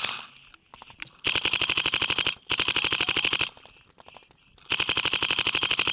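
Dye DM12 electropneumatic paintball marker firing rapid strings of shots, more than ten a second: three strings, the last and longest nearly two seconds.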